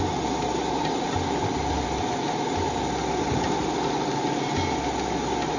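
Small besan pakoras deep-frying in hot oil in a kadhai: a steady sizzling and bubbling hiss that stops abruptly near the end.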